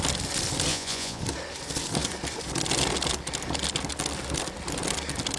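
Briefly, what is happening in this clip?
Mountain bike being ridden along a dry woodland trail, recorded from a camera the rider carries. Tyres give a constant noisy rush on the dirt, with dense crackling and rattling as the bike runs over bumps and debris.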